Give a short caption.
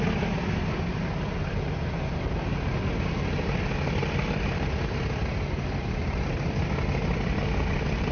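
Nilgiri Mountain Railway toy train running slowly uphill, heard from its open-windowed coach: a steady low rumble of the wheels and running gear on the track.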